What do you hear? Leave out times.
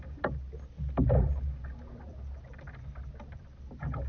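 Choppy waves slapping against the hull of a small boat, giving irregular splashes and knocks.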